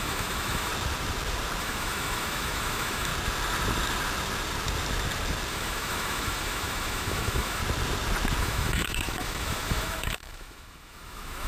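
Steady hiss of churning sea water and foam around a kayak, with a quick cluster of sharp knocks about eight and a half seconds in and one more a second later. The sound then dips away briefly near the end.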